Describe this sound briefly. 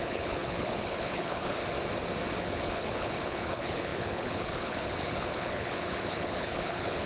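Electric motor and propeller of a 3 m Rave RC plane running in flight, heard from on board with a steady rush of wind over the microphone.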